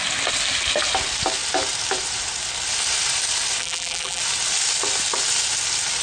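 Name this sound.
frying food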